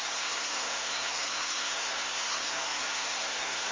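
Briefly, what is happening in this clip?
Homemade band sawmill running.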